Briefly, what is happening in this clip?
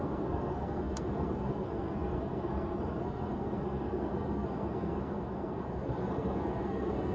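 Steady cabin noise inside a Bombardier CRJ-700 regional jet in descent: a constant rush of airflow and jet engine noise with a low hum.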